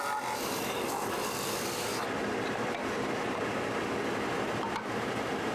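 Craftsman belt/disc sander running with a wooden bandsaw-box piece held against its coarse-grit sanding disc, a steady scraping rasp of abrasive on wood. The higher hiss drops away about two seconds in, and there is a small knock about five seconds in.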